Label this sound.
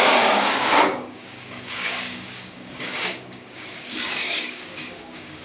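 rubbing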